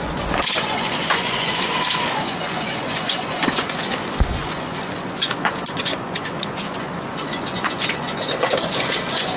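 Scattered metallic clicks and clinks of a socket ratchet and wrench working loose the oil pan bolts on a Ford flathead V8, irregular and sharp, some in quick runs.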